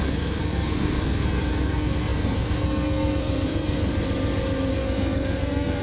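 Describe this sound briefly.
Amtrak passenger train rolling slowly past at a station: a steady low diesel rumble with a held hum from the trailing GE P42DC locomotive, as the bilevel Superliner cars follow it by.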